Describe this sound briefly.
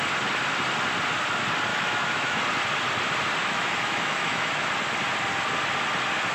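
Small electric motor and gears of a model tractor running steadily, with a faint wavering whine.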